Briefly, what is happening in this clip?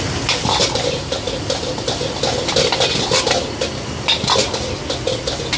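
Metal ladle and spatula clanking and scraping against a steel wok as fried rice is stir-fried, in irregular strikes, over the steady noise of a high-flame gas burner.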